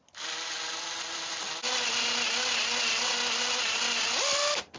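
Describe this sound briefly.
Electric drill drilling into a toy's plastic battery door to deepen a magnet hole. It runs in three bursts with short stops between them.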